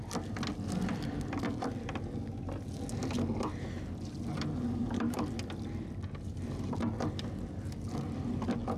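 Small fishing boat's engine running steadily, with scattered knocks and clatter.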